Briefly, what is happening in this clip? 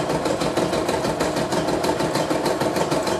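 CNY E960 computerized embroidery machine stitching a design: the needle runs in a fast, steady rhythm while the embroidery arm moves the hoop.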